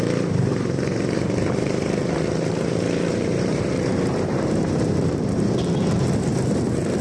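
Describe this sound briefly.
Motorcycle riding in city traffic: its engine running steadily under a wash of wind and road noise.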